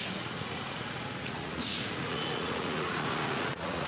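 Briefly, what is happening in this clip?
Street traffic: a motor vehicle's engine running.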